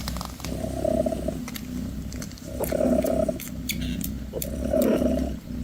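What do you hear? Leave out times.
British Shorthair mother cat purring steadily while her newborn kittens nurse.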